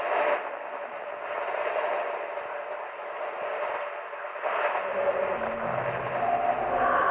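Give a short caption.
Spooky radio sound loop, thin and tinny like an old radio set, mostly hissy noise with no clear words.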